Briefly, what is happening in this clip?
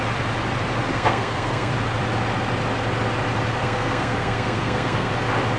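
A crane's engine running steadily with a constant low hum.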